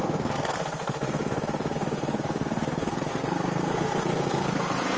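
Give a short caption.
Honda CRF450 single-cylinder four-stroke dirt bike engine running close up, its revs rising and falling a few times.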